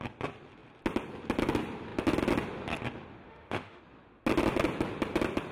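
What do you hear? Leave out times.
Aerial fireworks display: salvo after salvo of shells bursting.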